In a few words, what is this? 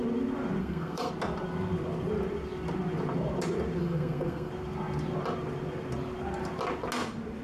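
refrigerator parts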